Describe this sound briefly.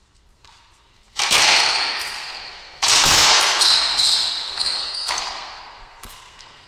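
Racquetball rally: the ball cracks off racquets and the court walls.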